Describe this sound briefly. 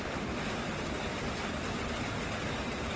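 Steady hiss of rain falling.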